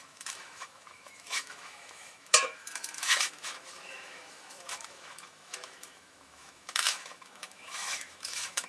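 A hand kneading and pressing crumbly rice-flour dough against a steel plate: short, uneven scrapes and rubs of dough on metal, with a sharp clink about two and a half seconds in.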